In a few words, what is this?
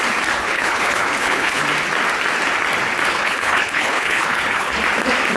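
audience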